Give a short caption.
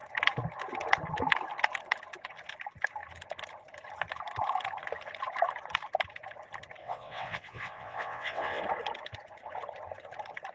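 Underwater ambience heard through a camera's waterproof dive housing: a muffled, steady water wash with many small, sharp crackling clicks throughout.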